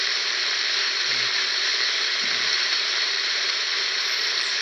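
BC-454B WWII command-set shortwave receiver hissing with steady band noise and static from its speaker as it is tuned across the 80-meter band near 3.6 MHz. Near the end a high whistle glides down in pitch.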